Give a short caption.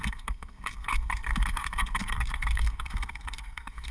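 Mountain bike descending a rough dirt trail, heard from a camera mounted on the bike or rider: a constant, uneven clatter of knocks and rattles as the bike runs over bumps and roots, over tyre noise on the dirt.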